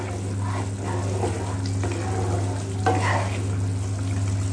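Thick masala gravy bubbling and sizzling in a pan as it is cooked down, stirred with a wooden spatula, with a few short scrapes about a second in and again near three seconds. A steady low hum runs underneath.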